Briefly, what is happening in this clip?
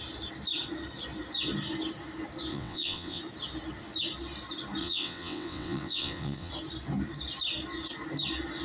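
Small birds chirping.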